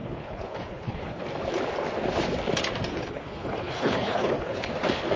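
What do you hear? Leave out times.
Wind buffeting the microphone over water lapping against the hull of an anchored boat, with a few short sharp clicks and knocks scattered through.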